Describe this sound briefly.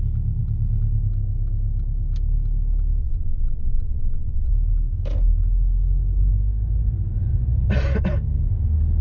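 Steady low rumble of a car's engine and tyres heard from inside the cabin while driving.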